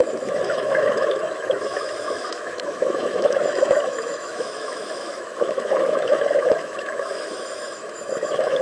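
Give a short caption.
Scuba breathing heard underwater.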